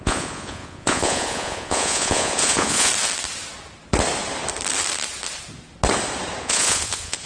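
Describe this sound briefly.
Aerial fireworks going off in quick succession.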